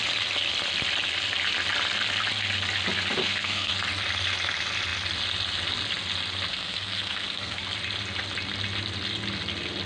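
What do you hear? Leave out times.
Two whole tilapia frying in hot oil in a pan, sizzling steadily with scattered crackles and spatters.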